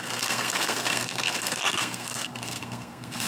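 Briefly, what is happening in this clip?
Plastic snack bag crinkling while round chocolate candies are poured out and clatter onto a wooden board.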